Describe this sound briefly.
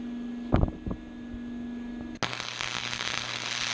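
Flux-core wire welder laying tack welds on 1/8-inch steel.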